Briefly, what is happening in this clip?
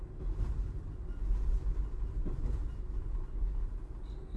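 Insects chirping in a steady, high, pulsing trill over quiet station ambience.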